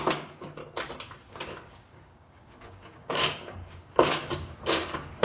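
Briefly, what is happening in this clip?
Hand socket ratchet clicking as half-inch bolts are backed out of a Jeep inner fender panel, in uneven runs with knocks and pauses.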